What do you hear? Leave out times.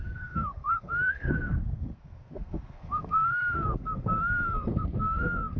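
A person whistling a tune in two phrases of arching notes, over crunching footsteps on loose lava rock and wind buffeting the microphone.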